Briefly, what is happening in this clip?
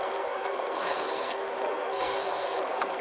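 Small metallic clicks and rubbing as hand tools and bolts are worked at a timing-belt tensioner.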